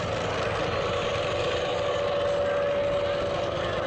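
Engine of a 1984 Dodge pickup running loud and steady while hooked to a pull sled, with a steady whine that fades near the end.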